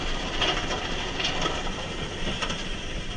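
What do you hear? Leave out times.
Snowplough machinery working a snowy path.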